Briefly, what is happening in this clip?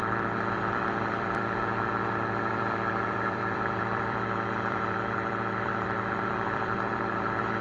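Air Command gyroplane's pusher engine and propeller running steadily at cruise power in flight, a constant drone with no change in pitch or level.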